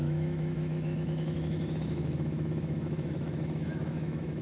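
Pickup truck engine held steady at raised revs after climbing just before, running evenly throughout. A faint rising whistle sounds over it from about one to two and a half seconds in.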